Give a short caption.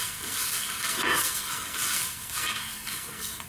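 Folded paper lots rustling as a hand stirs through them in a bowl, with a few sharp clicks.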